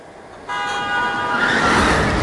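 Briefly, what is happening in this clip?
A woman's panting, straining breaths as she tries and fails to get words out.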